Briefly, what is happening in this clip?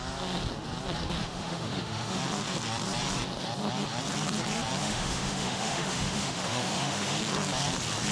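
Fendt tractor engine running as the tractor drives along.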